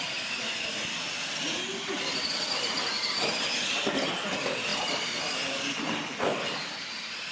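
Electric R/C monster trucks racing, their motors and gears giving a steady high whine over the rumble of tyres on a concrete floor. A sharp knock about six seconds in.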